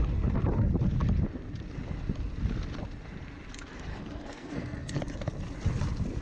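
Mountain bike riding down a dirt trail: wind rumbling on the microphone over tyre noise and clattering of the bike. Loud for the first second and a half, then quieter with scattered clicks and knocks.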